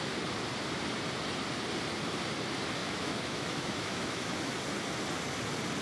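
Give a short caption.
Loud, steady rush of a fast mountain river churning through white-water rapids.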